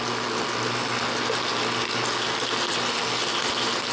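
Soy-marinated pork belly cubes frying in a pan: a steady sizzle with small crackles and pops as the sauce bubbles down and caramelizes.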